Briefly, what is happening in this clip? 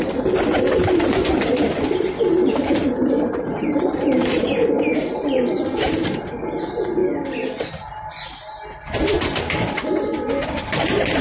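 A flock of white domestic pigeons cooing continuously, many overlapping coos at once.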